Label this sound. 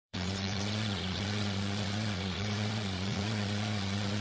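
lawn mower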